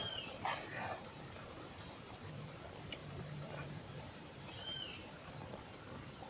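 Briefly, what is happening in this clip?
Steady high-pitched drone of insects, unbroken throughout.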